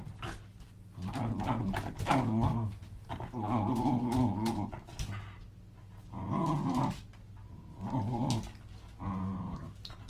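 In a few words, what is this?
dog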